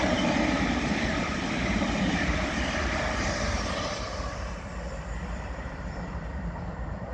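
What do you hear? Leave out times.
Elizabeth Line Class 345 electric multiple unit passing close by at speed. The rush of its wheels on the rails.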